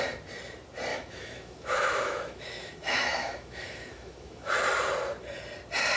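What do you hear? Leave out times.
A woman breathing hard after high-intensity cardio.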